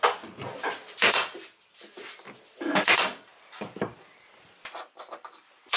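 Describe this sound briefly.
Nail gun firing brads into pallet-wood frame corners.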